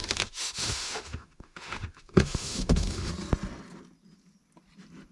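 Cardboard box and plastic wrapping rustling and scraping as a portable car fridge is handled and unpacked, with a few sharp knocks. It goes quiet for the last second or so.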